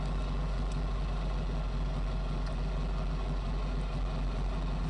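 Trabant's two-stroke two-cylinder engine idling steadily and loudly, heard from inside the car's cabin.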